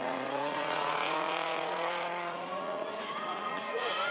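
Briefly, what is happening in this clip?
Autocross race car engine revving hard.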